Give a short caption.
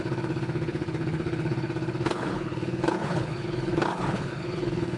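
BMW G310R's single-cylinder engine running at idle through an Akrapovic race carbon exhaust, with several short clusters of throttle blips.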